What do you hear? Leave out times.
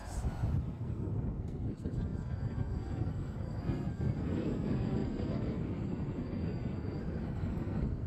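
Radio-controlled scale model Cessna 310 twin flying overhead, its motors giving a thin, wavering high whine over a steady low rumble.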